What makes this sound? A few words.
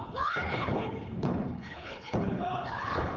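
wrestling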